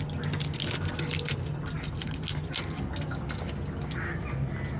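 Light clicks and taps from handling a new engine oil filter while it is fitted during an oil change, with two sharper taps about two and a half seconds in, over a steady low hum.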